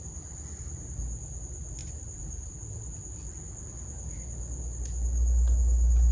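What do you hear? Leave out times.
Small plastic building pieces handled and pressed together, with a few faint clicks, over a steady high-pitched whine.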